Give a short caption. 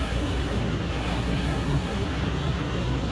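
Cobbler's finishing machine running steadily, its motor and dust extraction making a constant machine noise with a low hum underneath, while a spindle sanding wheel grinds the sole edge of a leather boot.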